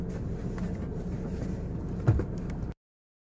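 Truck engine idling steadily, heard from inside the cab, with one dull thump a little before two and a half seconds in. The sound cuts out completely for about half a second near the end.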